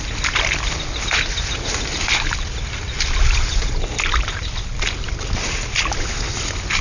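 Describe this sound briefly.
Footsteps through a rice paddy.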